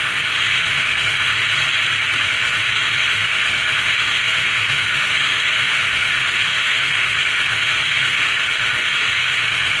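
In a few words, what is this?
model helicopter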